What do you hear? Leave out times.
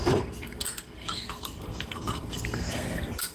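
Close-miked, wet chewing and lip-smacking of oily rice and spicy pork pickle eaten by hand.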